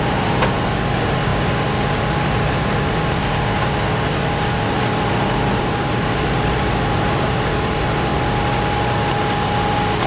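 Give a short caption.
Steady running noise of a computer-room air-conditioning unit's fans.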